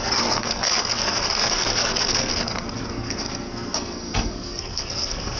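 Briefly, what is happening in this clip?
Paper cement sacks being handled, torn open and emptied into a loader's mixer bucket, with irregular crackling and rustling. A JCB telehandler's engine runs steadily underneath.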